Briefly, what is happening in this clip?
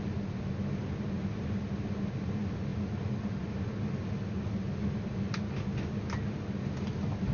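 Steady low hum of a cold-room refrigeration unit running, with scattered light clicks and knocks from handling.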